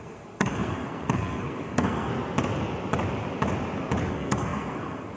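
Basketball dribbled on a wooden gym floor from a wheelchair: about eight bounces, roughly two a second, starting about half a second in. Each bounce echoes in a large, empty sports hall.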